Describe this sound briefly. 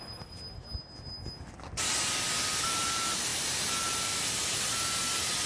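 Inside a 2011 NABI 40-SFW transit bus: quieter running with a few low thumps.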